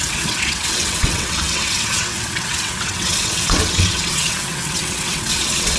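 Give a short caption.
Kitchen tap running steadily into a stainless steel sink while small fish are rinsed under it, water splashing off hands and fish.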